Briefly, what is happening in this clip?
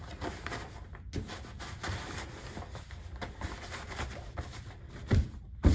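Wax paper and a fabric pillowcase rustling as the paper is pushed and smoothed inside the case.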